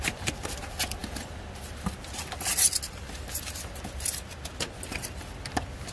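Scattered small clicks, taps and rustles of objects being handled, with a louder scraping rustle about two and a half seconds in.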